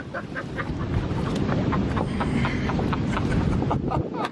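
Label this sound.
wind noise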